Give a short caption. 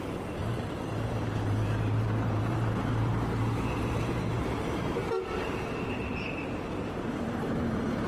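City street traffic noise: vehicle engines and tyres passing, with a horn toot.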